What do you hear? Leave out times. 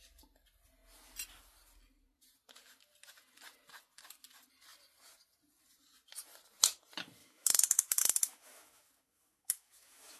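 Small metal clicks and scrapes from a metal drill chuck as a thin saw blade is fitted into its jaws and the knurled sleeve is turned by hand.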